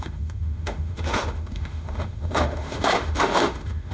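Handling noises of board game pieces being packed into their box inserts: soft rustling and scraping of cardboard and books, then a louder clatter of plastic about three seconds in as a plastic tray of miniatures is set into the box.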